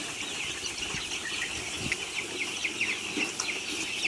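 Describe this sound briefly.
A large flock of young chicks peeping all at once in a brooder pen. Many short, high peeps overlap without a break.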